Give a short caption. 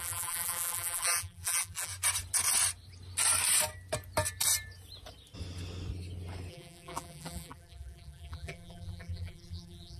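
Wet concrete sliding out of a plastic bucket around a steel post.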